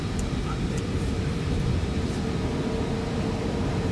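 Steady cockpit noise of an Airbus A320 on approach, a rushing, low-weighted noise of airflow and engines, with a steady tone that comes in about half a second in. A couple of faint clicks in the first second.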